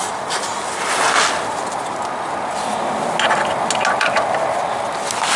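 Hand and sleeve rustling against parts in a cramped engine bay, then a few sharp, light metal clicks as a metal tool is handled and fitted at the alternator clutch pulley, over a faint steady hiss.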